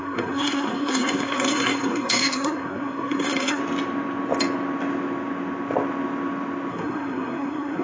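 Dry roasted chana and peanuts dropping and rattling into a steel mixer-grinder jar in a few short pours, then two light taps on the jar, over a steady hum.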